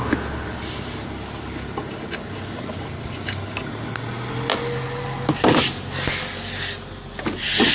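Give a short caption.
Scattered sharp clicks and small knocks of a screwdriver working the tail-light mounting screws and of the plastic tail-light housing being pulled free, with a few short scraping rustles, over a steady low hum.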